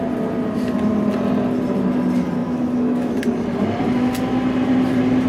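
Scania OmniLink single-deck bus heard from inside the passenger saloon while on the move: a steady engine and drivetrain hum with a whine that sinks slightly in pitch, then climbs again about three and a half seconds in. A few faint clicks are heard along the way.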